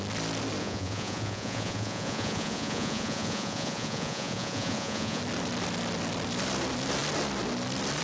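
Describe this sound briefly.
Jaguar 4.2-litre DOHC inline-six, converted from fuel injection to carburettors, running on an engine stand at its first start.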